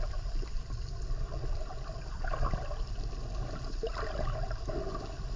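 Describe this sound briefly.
Water noise picked up by a submerged camera: a steady low rush with scattered crackles and gurgles.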